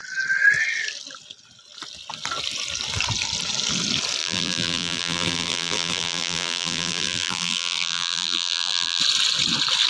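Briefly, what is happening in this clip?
Fish pieces frying in hot oil in a cauldron over a wood fire.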